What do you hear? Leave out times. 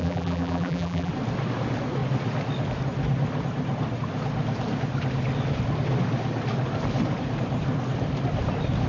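Boat motor running steadily with a low hum, mixed with water noise and wind on the microphone.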